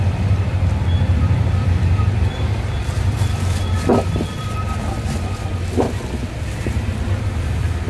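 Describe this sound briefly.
Steady low rumble of street traffic.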